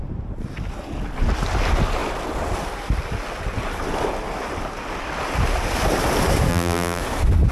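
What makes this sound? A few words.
ocean waves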